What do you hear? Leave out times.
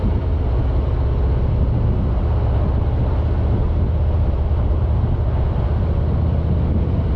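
Harley-Davidson Road King's Milwaukee-Eight 107 V-twin engine running steadily while the motorcycle is ridden at road speed: an even, low rumble with road noise over it.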